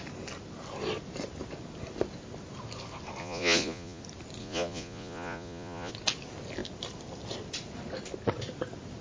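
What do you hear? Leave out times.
A man biting and chewing braised pork knuckle close to the microphone: irregular smacking and chewing sounds of mukbang eating.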